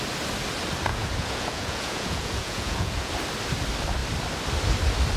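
Hurricane winds blowing hard with surf pounding on the beach, a steady loud roar with heavy wind buffeting on the microphone that grows stronger near the end.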